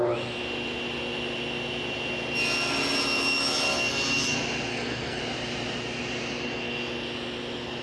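SawStop table saw starting up and running with a steady high whine. About two and a half seconds in, its combination blade cuts a partial-depth crosscut kerf across a poplar board for about two seconds. Near the end there is a click, and the whine falls in pitch as the blade spins down.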